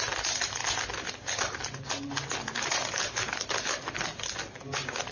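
A 3x3x3 Rubik's cube being turned fast: its plastic layers clack in a quick, irregular run of clicks, several a second.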